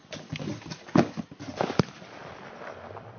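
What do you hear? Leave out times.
Fireworks going off.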